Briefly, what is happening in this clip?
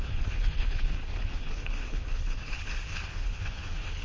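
Wind buffeting the microphone of an action camera on a selfie stick while snowboarding down a piste.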